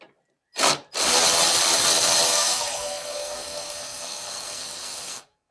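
Cordless 3/8-inch brushless impact wrench (Hercules 20V) backing out a 10 mm bolt: a short burst about a second in, then about four seconds of running, louder in the first half and quieter after, stopping suddenly.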